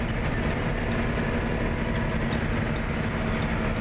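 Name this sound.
vehicle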